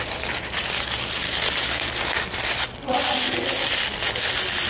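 Paper crinkling and rustling as hands crumple and work a wad of paper, with two sharp little clicks about two seconds in.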